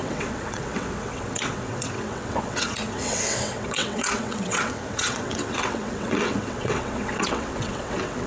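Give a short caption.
Close-up eating sounds of crispy pata, deep-fried pork knuckle, eaten by hand: irregular crunching bites and chewing.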